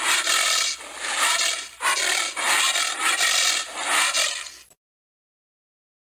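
Giant anteater calling: harsh, hoarse calls in several close bursts that stop abruptly about five seconds in.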